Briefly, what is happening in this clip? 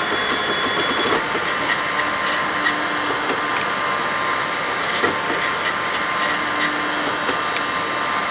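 Wooden-framed Ultimaker 3D printer printing: its stepper motors hum in steady tones that change as the print head switches moves, over a continuous mechanical whir.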